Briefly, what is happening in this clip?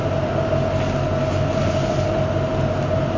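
Steady appliance hum with one constant tone, from the open countertop oven, broken by a few sharp clinks of metal tongs against the baking tray and plate.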